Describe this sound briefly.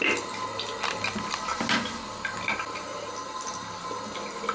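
A thin stream of water running from a bidet tap into its ceramic basin, a steady trickle and splash. A few sharp clicks stand out.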